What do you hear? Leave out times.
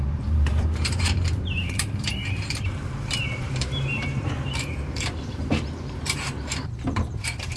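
Small birds chirping, with scattered sharp metallic clicks of a hand wrench being worked on a van's flat rear wheel, over a steady low hum.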